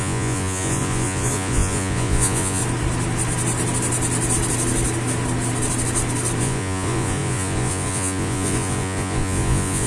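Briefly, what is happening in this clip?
Graphite pencil shading on paper: a soft, continuous scratching of many short, irregular strokes, over a steady low hum.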